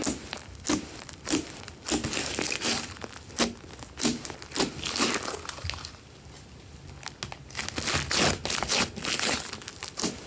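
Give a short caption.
Hands pressing and poking a large mass of purple slime, making sticky, sharp clicks and pops as trapped air bubbles burst. The pops come in quick irregular runs.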